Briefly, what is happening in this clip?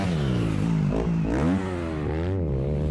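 Dirt bike engines revving, the pitch climbing and dropping again and again as in a race or chase, with the engine sound of several bikes overlapping.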